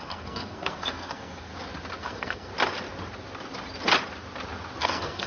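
Footsteps knocking on the wooden planks of a floating barrel bridge: a few irregular thuds, the loudest about four seconds in.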